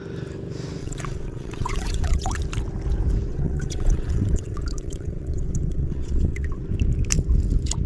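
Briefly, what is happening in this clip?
Shallow seawater sloshing and splashing around a wading angler, with small drips and splashes, over a low rumble of wind on the microphone and a faint steady hum.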